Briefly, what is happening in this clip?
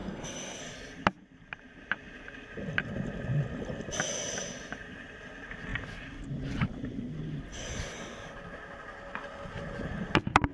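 Sound picked up by a camera under water: irregular bubbling and rushing water noise as it moves about, over a faint steady hum.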